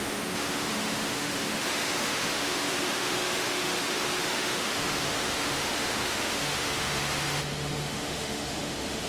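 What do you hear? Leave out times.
Waterfall: a steady rush of white water crashing into a pool.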